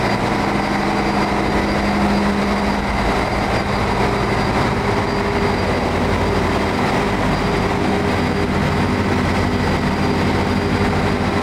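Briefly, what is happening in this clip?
Steady, loud machinery din of a cargo ship's engine room: running diesel machinery, pumps and electric motors making a continuous drone with a strong low hum and a thin high whine.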